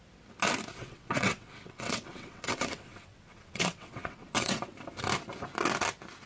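A sheet of paper being torn by hand along a ruler edge, its fold line dampened with water so it tears evenly. It comes as a dozen or so short rips, starting about half a second in.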